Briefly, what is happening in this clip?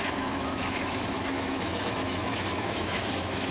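Freight train led by Conrail diesel locomotives passing, engines running steadily with wheels rumbling on the rails.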